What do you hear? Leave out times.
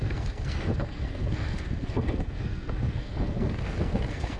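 Mountain bike ridden fast on dirt singletrack: a steady rush of wind on the microphone, with the tyres running on the dirt and a constant patter of small rattles and clicks from the bike over the rough trail.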